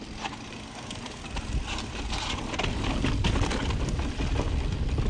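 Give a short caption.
Full-suspension 29er mountain bike riding down a rocky trail: tyres crunching and the bike clattering over rock, with dense rattles and knocks and low wind rumble on the helmet camera.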